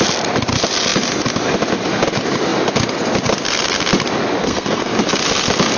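Aerial fireworks display: a dense, continuous barrage of bursting shells and crackling with no break.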